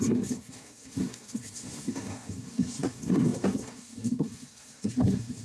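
Low, indistinct men's voices murmuring in short snatches, with faint handling clicks.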